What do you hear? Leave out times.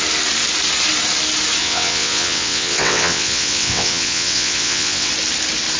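Butter, garlic, sun-dried tomatoes and artichoke hearts sizzling steadily in two nonstick skillets.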